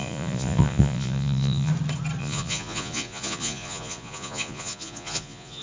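Fish being cut and scaled against a boti blade: a run of small scraping clicks as the flesh and scales are drawn across the edge. A low steady hum runs under it and stops about halfway through.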